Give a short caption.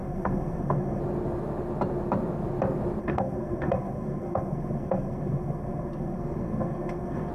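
A metal tool clinking against the spring, stud and housing of a saw sharpening machine's z-axis mechanism while a replacement spring is being levered onto its stud.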